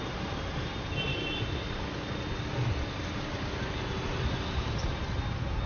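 Road traffic noise at a busy junction: a steady low rumble from the engines and tyres of motor scooters and cars.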